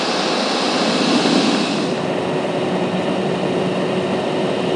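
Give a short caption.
Steady road and wind noise inside a truck cab driving at highway speed.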